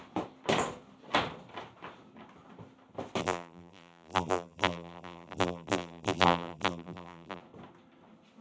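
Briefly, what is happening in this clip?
Boxing-gloved punches landing on a freestanding heavy bag filled with sand and water.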